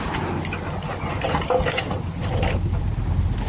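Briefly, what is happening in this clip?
Dry kindling twigs being handled and laid onto a small wood fire in a raised metal fire pit, with a few sharp cracks over a low steady rumble.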